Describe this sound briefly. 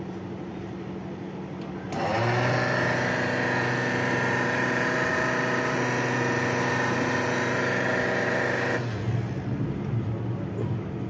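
Nescafé tea-coffee vending machine running a tea dispense cycle as a test after servicing: a steady low hum.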